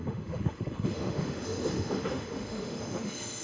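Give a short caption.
Passenger train's ICF coach wheels squealing against the rails on a sharp curve: high-pitched squeals come and go over and over above the steady rumble and clatter of the wheels on the track.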